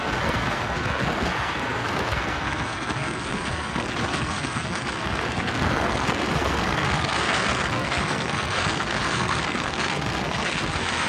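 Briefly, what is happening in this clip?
Wind and water rushing past a speed boat at high speed, heard from the open cockpit as a steady, loud hiss with wind buffeting the microphone; the boat's engines run underneath it.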